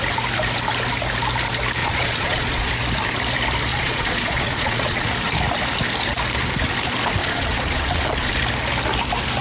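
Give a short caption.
A golden retriever nibbling kernels off a corn cob: scattered faint clicks and crunches of teeth, over a steady background hiss.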